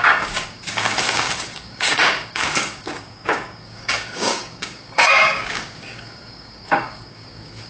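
Metal engine parts being handled and set down on a workbench: a series of irregular clanks and scrapes, the loudest about four and a half seconds in.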